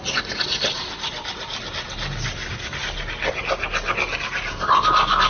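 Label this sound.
toothbrush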